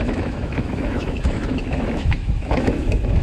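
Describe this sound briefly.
Commencal Meta mountain bike descending a dirt forest trail: tyres rolling over dirt and roots, chain and frame rattling, with frequent knocks over bumps throughout.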